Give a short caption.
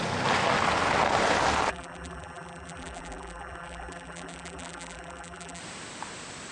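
Rushing stream water, heard across several edited clips that cut abruptly from one level to another.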